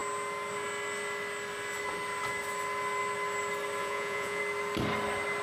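Electric hydraulic pump of a 1/14 LESU Komatsu PC360 RC hydraulic excavator running with a steady whine while the arm and bucket are worked. A sharp knock about four and a half seconds in.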